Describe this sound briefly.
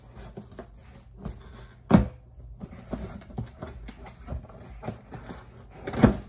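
A cardboard box being opened and handled by hand: scattered knocks and thumps, four of them loud, mixed with rustling and scraping of cardboard and contents.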